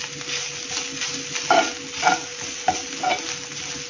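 A metal spoon stirs and scrapes grated coconut around a hot nonstick pan over a low sizzle of coconut oil, with a few sharper scrapes against the pan in the second half. The coconut is being dry-roasted in the oil, early on before it browns.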